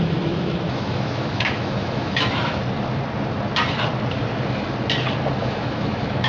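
Mutton, tomatoes and goat stock bubbling and sizzling in a karahi, a steady hiss, with a metal spoon clicking against the pan five times as it stirs.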